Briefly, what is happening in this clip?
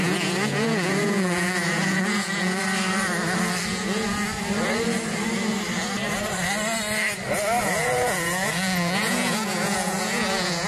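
Several 85 cc class motocross bikes racing together, their engines revving up and dropping back again and again as they accelerate and shift, the pitches of the different bikes overlapping.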